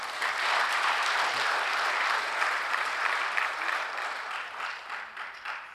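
Audience applauding: a large seated crowd clapping, rising quickly, holding for about five seconds, then dying away near the end.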